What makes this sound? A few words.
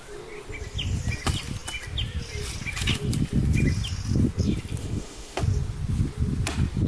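axe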